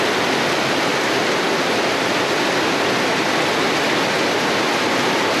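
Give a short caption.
Heavy rain falling steadily on trees, leaves and floodwater, a dense even hiss with no let-up.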